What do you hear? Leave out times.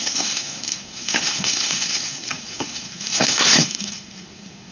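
Rustling and crinkling of a cloth cover as a kitten plays on it, in irregular bursts.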